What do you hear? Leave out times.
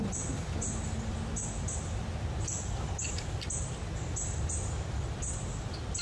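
Screwdriver prying the outer brake pad out of a rear disc-brake caliper.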